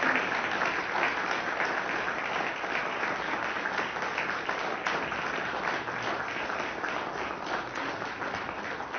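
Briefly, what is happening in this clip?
Audience applauding.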